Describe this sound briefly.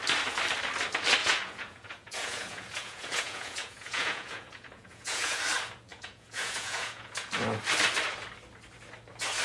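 Carbon-steel knife blade slicing through newspaper, a run of about seven rasping cuts with paper rustling between them. The edge still cuts cleanly after edge-abuse testing.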